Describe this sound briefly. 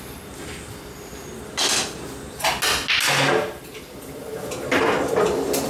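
Pool cue strikes and billiard balls clacking against each other and knocking into the cushions and pockets of a small sinuca table: a string of sharp knocks.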